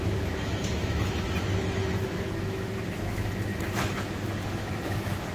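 Steady low mechanical hum of the shop's refrigerated drinks coolers, with two light knocks, about a second in and about four seconds in.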